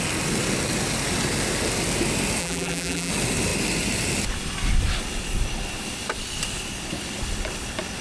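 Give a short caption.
A slice of pork belly sizzling in a frying pan, a steady hiss.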